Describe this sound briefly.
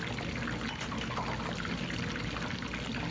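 Hot oil sizzling and bubbling steadily around a whole red snapper deep-frying in a pan.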